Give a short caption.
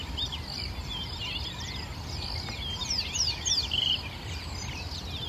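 Birdsong.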